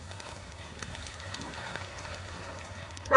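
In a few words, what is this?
dog and wind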